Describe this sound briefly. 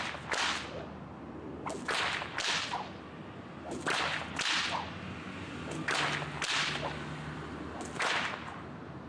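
8-foot 12-plait cowhide bullwhip cracking repeatedly in a fast figure 8, a cattleman crack combined with an underhand crack.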